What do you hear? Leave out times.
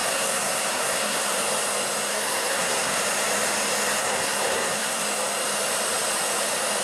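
Hair dryer running steadily: an unbroken rush of blown air with a steady low motor hum underneath.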